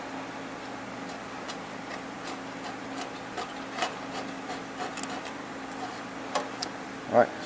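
Light, irregular plastic clicks and ticks of a push-through zip tie being threaded through a transmission cooler's finned core, over a steady low hum.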